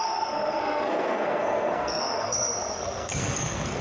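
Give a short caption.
Futsal being played on an indoor wooden court: the ball thumps off feet and floor, shoes give short high squeaks, and players call out, all echoing in the hall.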